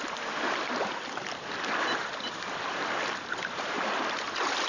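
Shallow lake water lapping and sloshing around a wading angler's legs as a carp is released by hand, with a sharper splash about four and a half seconds in as the fish kicks away.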